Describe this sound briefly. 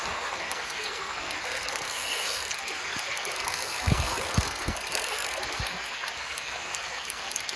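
Creek water flowing steadily with a soft trickle.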